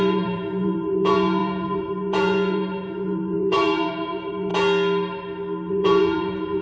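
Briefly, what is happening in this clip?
The smallest of the three Lavariano church bells, thought by the uploader to be cast by Broili around 1956, swinging in full peal (a distesa) to call to the rosary.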